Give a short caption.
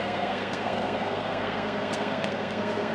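John Deere 2038R compact tractor's diesel engine running steadily, its pitch rising and falling at times as the machine works, with occasional sharp knocks.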